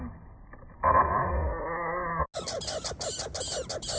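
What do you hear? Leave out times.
Two male red squirrels fighting, giving repeated harsh calls.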